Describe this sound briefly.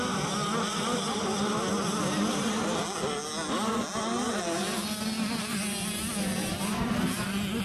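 Small 65cc two-stroke motocross bike engines racing, their pitch rising and falling as the riders throttle on and off, with a steady hum underneath.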